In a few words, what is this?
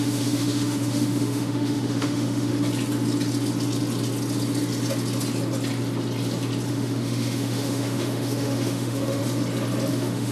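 water tap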